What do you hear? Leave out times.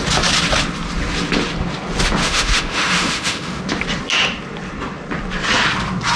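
Shop towel rubbing on a concrete floor as spilled oil is wiped up.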